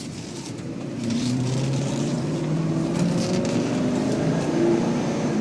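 2006 Lincoln Mark LT's 5.4-litre V8 engine heard from inside the cab as the truck pulls away and accelerates. The engine note grows louder about a second in and steps up in pitch, then holds steady under tyre and road noise.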